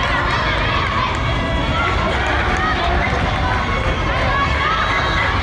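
Many girls' voices calling and shouting at once, overlapping continuously, with players' shoes moving on the hard court.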